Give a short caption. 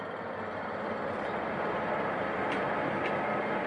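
General Motors G22W diesel-electric locomotive running as it rolls slowly past at a level crossing.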